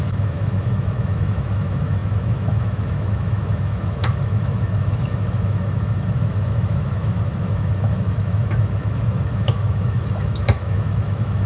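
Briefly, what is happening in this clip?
Green beans and pork sizzling in a pot.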